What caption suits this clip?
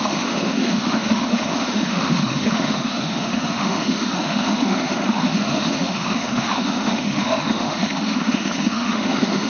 The water hits rocks when going down the hill
current, stream, waterfall